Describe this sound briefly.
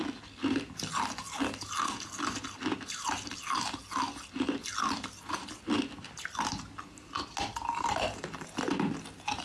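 Hard clear ice being bitten and chewed.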